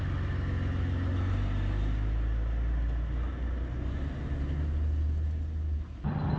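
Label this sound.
truck engine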